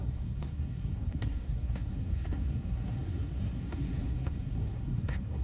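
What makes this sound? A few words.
bolts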